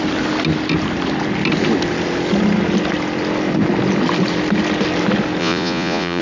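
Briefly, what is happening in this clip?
Water lapping against the hull of a Pelican Catch PWR 100 fishing kayak, with many small scattered knocks and taps, over a steady low hum.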